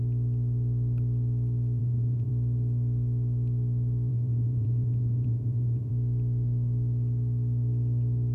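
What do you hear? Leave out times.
Steady electrical hum: a deep, unchanging tone with a row of fainter overtones above it.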